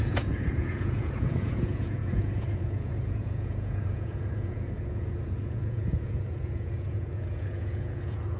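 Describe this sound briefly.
Amtrak passenger train's stainless-steel coaches rolling past on the rails and drawing away, a steady low rumble throughout.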